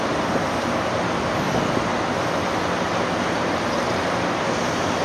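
Steady outdoor rush of wind on the microphone over harbour background noise, with a faint low hum underneath.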